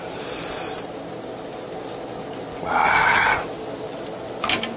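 Chicken skewers sizzling quietly over a tabletop charcoal grill, with a brief louder breathy hiss about three seconds in.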